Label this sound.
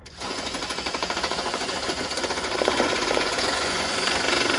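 impact driver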